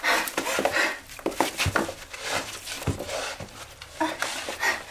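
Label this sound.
woman breathing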